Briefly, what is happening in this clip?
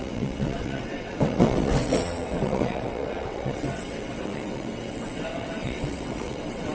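Passenger train running on rails, heard from its rear carriage: a steady rolling rumble.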